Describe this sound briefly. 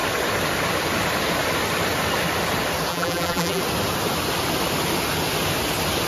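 Small creek waterfall cascading over a rock slab.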